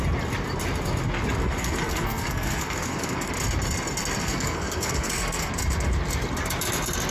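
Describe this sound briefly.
Riblet fixed-grip double chairlift in motion: the steady running noise of the haul rope and chair, with wind gusting on the microphone.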